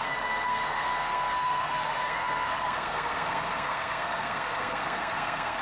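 Sawmill band saw running and cutting meranti timber: a loud, steady machine noise with a high whine that is strongest during the first half.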